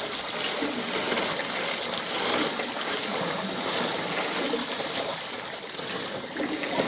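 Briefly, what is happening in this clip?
Water trickling and splashing as an African elephant drinks close by, water running from its trunk back into the pool.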